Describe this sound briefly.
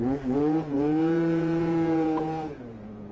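Yamaha Aerox 70cc scooter's two-stroke engine revved in a few quick blips.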